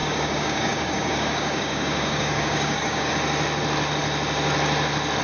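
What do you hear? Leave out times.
Fishing boat's engine running steadily under way, a constant low hum, with water and spray rushing against the hull in choppy seas.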